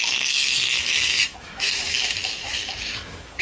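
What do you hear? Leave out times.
Newborn piglet squealing loudly and repeatedly while held for an iron injection.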